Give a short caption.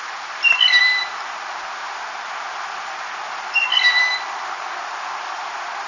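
Blue jay giving its squeaky-gate call, also known as the rusty pump-handle call.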